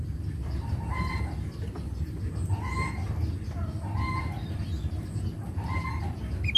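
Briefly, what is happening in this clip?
Javan grey-throated white-eye (opior jawa) singing in three loud bursts of rapid high notes.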